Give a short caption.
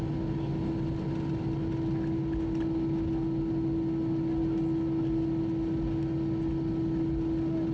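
Airbus A320 cabin noise while taxiing: the jet engines running at idle as a steady hum with one strong constant tone over a low rumble, heard from inside the cabin.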